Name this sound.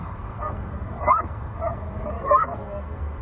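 dog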